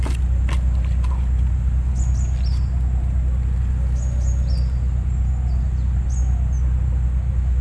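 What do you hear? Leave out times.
Outdoor ambience.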